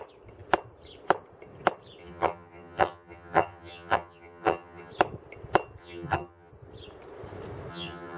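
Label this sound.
mallet and chisel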